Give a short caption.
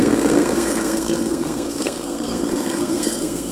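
Home-built electric robot mower running over grass: its 120 W 24 V e-scooter motor spins a brush-cutter blade with a steady hum.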